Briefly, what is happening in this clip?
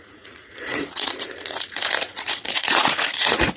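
A Yu-Gi-Oh! booster pack's foil wrapper crinkling and tearing as it is ripped open.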